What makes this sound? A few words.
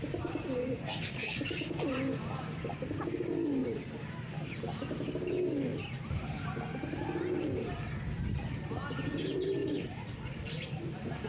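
pigeon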